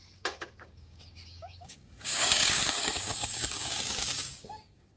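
Diwali helicopter firecracker hissing as it sprays sparks: a loud rushing hiss starts about two seconds in, lasts about two and a half seconds and then dies away. A couple of faint snaps come before it.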